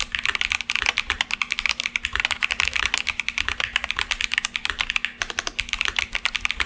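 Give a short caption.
Steady fast typing on a KBDfans D65 mechanical keyboard with Salmon tactile switches lubed with Carbon GS1, a polycarbonate plate and PBT keycaps.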